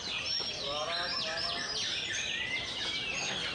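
Several white-rumped shamas singing at once: dense overlapping whistles and quick falling chirps, with a sharp click about half a second in.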